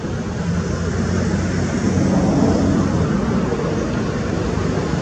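Steady low rumbling noise, swelling slightly over the first two seconds.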